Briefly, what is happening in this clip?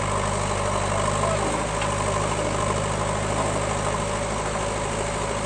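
Diesel engine of a JCB backhoe loader running steadily as the rear digging arm works, its note dipping and recovering several times as the hydraulics take load.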